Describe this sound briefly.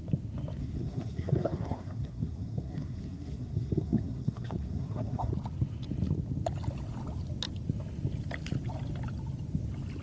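Stand-up paddleboard paddle strokes through calm sea water.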